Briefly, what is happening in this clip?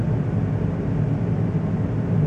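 Steady low hum with a faint hiss: continuous background room noise.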